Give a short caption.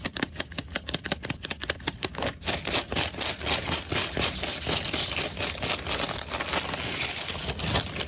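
Hands with long acrylic nails handling paper and plastic packaging in a run of quick taps, clicks and rustles.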